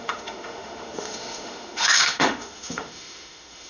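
A metal wheel being worked off its stub axle: light metal clicks and scraping, then a loud metal clank about two seconds in, followed by a second hit and a few smaller clinks.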